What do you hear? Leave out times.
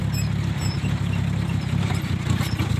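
The diesel engine of an old vehicle running steadily at low speed, heard from inside the cab, with a few sharp knocks and rattles from the bodywork as it rolls over a bumpy dirt track.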